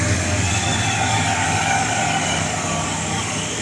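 Steady hiss with a low hum underneath and faint wavering high tones, with no clear event standing out.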